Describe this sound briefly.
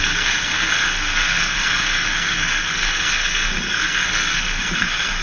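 Car travelling at highway speed: a steady rush of wind and tyre noise on the road, with a low drone underneath.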